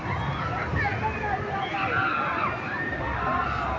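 Water rushing and sloshing down the concrete channel of an amusement-park river rapids ride, with people's voices over it.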